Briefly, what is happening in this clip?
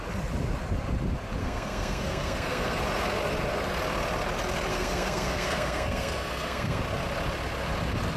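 Diesel farm tractors working hard under load, their engines running steadily.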